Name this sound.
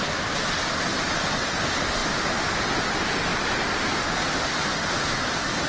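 waterfall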